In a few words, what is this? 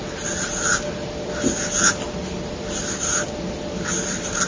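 marker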